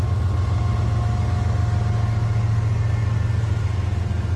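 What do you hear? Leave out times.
Diesel freight locomotive running loud as the train comes by.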